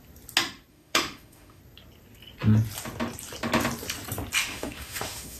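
Close-up eating sounds of bibim-myeon, cold mixed noodles: two short wet slurps about half a second and a second in, then a run of irregular chewing and mouth noises.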